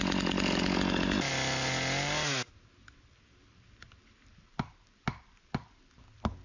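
Chainsaw cutting through wood, then settling to a steadier run before cutting off suddenly about two and a half seconds in. Over the last couple of seconds come sharp knocks, about two a second.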